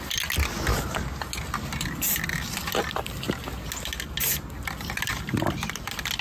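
Aerosol spray-paint can hissing in several short bursts, with light crunching and clicks in between.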